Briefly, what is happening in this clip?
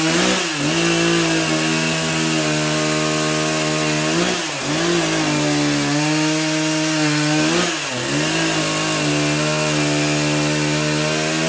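Echo CS590 Timber Wolf two-stroke chainsaw with a 20-inch bar cutting through a log at full throttle. The engine note holds steady while it is in the wood.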